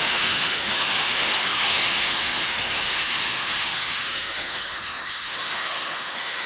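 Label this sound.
jet suit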